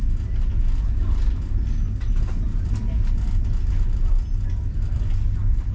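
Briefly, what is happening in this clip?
Steady low rumble of a moving passenger train heard from inside the carriage of the Enterprise, with no change in pace or any distinct knock.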